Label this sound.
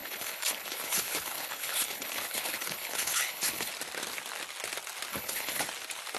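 camp stove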